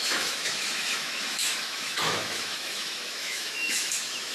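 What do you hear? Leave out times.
Water running, as from a tap.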